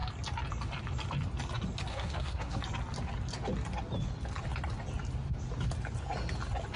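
A pit bull chewing a whole raw chicken: wet smacking and crunching of meat and bone at irregular intervals, over a steady low background rumble.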